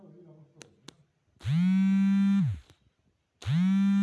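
Two loud, low buzzing tones of about a second each, two seconds apart, each sliding up in pitch as it starts and down as it stops, after a faint hum and two sharp clicks.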